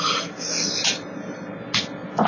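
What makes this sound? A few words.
hand claps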